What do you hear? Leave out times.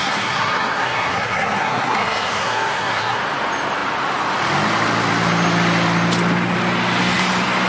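Road traffic: cars passing on a street, the tyre and engine noise swelling and fading several times.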